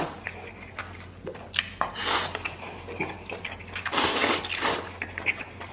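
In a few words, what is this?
noodle slurping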